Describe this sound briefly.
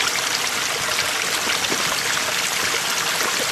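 Creek water running steadily over rocks.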